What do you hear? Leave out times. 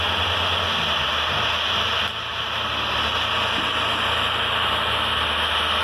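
Diesel engines of forestry machinery, an Ecolog 688E harvester working with a Twinch traction-assist winch, running steadily: a constant low drone under an even hiss.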